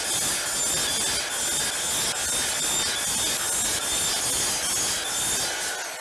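Electric miter saw running and cutting through 1/2-inch PVC pipe: a steady motor whine over the cutting noise, easing off near the end.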